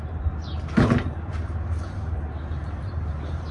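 A single sharp wooden knock about a second in, as a plywood platform section framed with lumber sides is set down on a folding sawhorse workbench.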